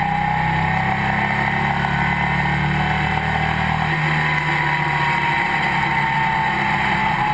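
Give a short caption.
Legends race car's engine heard from inside the open cockpit, running steadily at moderate speed.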